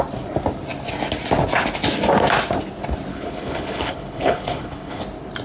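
Page of a paper picture book being turned by hand: a few soft paper rustles and light handling clicks, loudest about one and a half to two seconds in, with a smaller rustle near the end.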